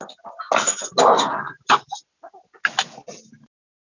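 Short, irregular animal calls coming through a video-call microphone, several in a row over about three seconds, then cut off abruptly by the call's audio gating.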